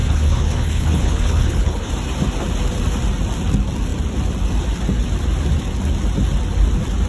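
Heavy rain pattering on a car's roof and windscreen, heard from inside the cabin, over a steady low rumble of the car on the wet road.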